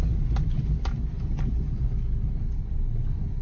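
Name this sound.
car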